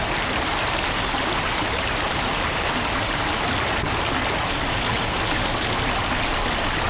Britasvägen, Helsingfors, Finland - Stream by the grave yard
Ambient field recording for Central Park Archives project 2020.
Recorded with Zoom H4n.